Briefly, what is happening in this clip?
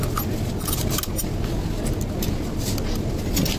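Scattered light metallic clicks and clinks as small steel parts of an opened Juki overlock machine are handled and fitted by hand, over a steady low background noise.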